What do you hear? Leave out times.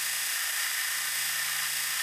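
A saw cutting into cast aluminium in short bursts, cut together in several short bits.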